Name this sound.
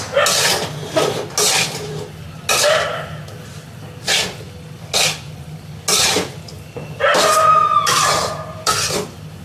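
spoon and pan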